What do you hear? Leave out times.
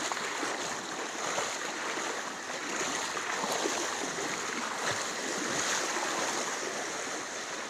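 Floodwater flowing steadily in a strong current through a street, with splashing from legs wading through it.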